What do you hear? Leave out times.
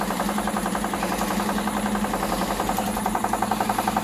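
Whole-body vibration plate exercise machine running, with a steady rapid buzzing rattle while a macaque sits on its platform.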